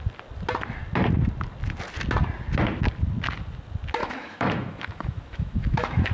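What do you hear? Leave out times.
Tennis ball hit hard with a racket against a practice backboard in a continuous rally: a string of sharp pops from the racket strikes, the ball smacking the wall and bouncing on the asphalt court.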